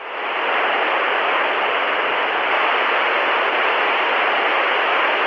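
Steady, even hiss of static noise that fades in quickly after a moment of dead silence at the start and holds unchanged.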